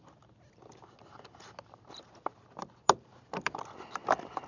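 Fishing pliers and tools clicking and knocking as they are slid into a tool holder on the kayak: a handful of short, sharp knocks, the loudest about three seconds in.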